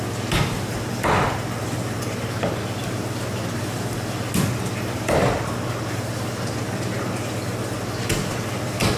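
Heavy kitchen knife chopping through a salmon head and collar bones onto a wooden cutting board: seven sharp chops at uneven intervals, the loudest about a second in and about five seconds in. A steady low hum runs underneath.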